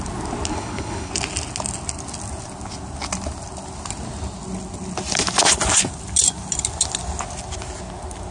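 Eggs frying in a small frying pan over a bed of coals: a faint sizzle with light crackling, broken by a quick run of sharp clicks and knocks about five to six seconds in.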